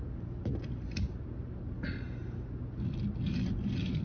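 Small plastic push-along Winston toy being handled: two sharp clicks about half a second apart within the first second or so, then a light scratchy rattle of its wheels as it is set down and pushed along a hard floor.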